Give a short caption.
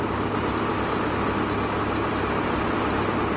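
Heavy machinery engine running steadily at one even pitch, a constant low drone.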